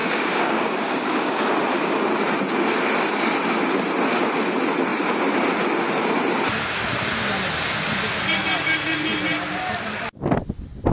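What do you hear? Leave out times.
Cyclone-force wind with driving rain.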